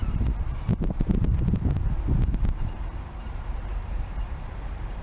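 Wind buffeting the camera's microphone outdoors: a loud, uneven low rumble, heaviest in the first few seconds.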